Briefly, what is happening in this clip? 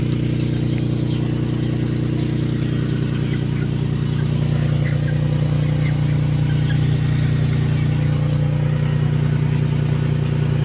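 Steady truck engine drone.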